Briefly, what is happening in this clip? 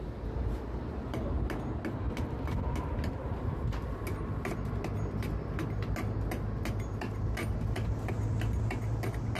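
Small pointed hammer picking and tapping at soft, failing mortar in brick joints, raking it out so the wall can be repointed.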